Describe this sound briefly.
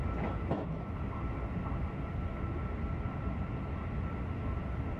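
Keisei Skyliner train running at speed, heard from inside the passenger cabin: a steady rumble and rush of wheels on rail.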